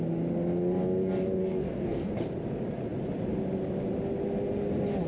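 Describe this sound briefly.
Straight-piped 2015 BMW F80 M3 with a twin-turbo inline-six, M Performance exhaust and secondary cat delete, driven hard: the engine revs up and falls back again and again as it pulls through the gears. A few sharp cracks come through along the way.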